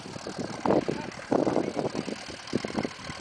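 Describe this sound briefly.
Small grey vintage tractor's engine running steadily.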